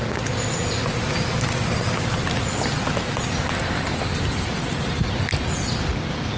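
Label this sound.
birds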